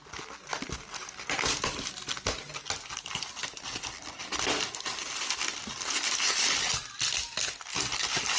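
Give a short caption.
Hands opening a Topps Baseball jumbo box of trading cards and pulling out its foil-wrapped packs: crinkling wrappers and cardboard handling with many short sharp clicks.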